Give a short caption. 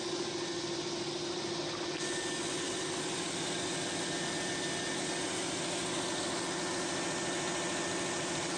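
CNC router with a 4.5 kW high-speed spindle cutting decorative grooves into MDF board: a steady power-tool whine with cutting hiss.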